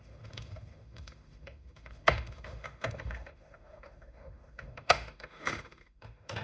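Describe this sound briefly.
Stampin' Up mini die-cutting machine in use. Plastic cutting plates and a metal die are handled with clicks and taps.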